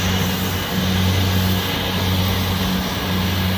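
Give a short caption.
Kubota DC70-series rice combine harvester running steadily at working speed while it cuts and threshes standing rice.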